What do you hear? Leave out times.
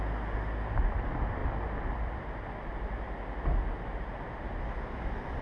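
Steady rushing noise on the camera microphone.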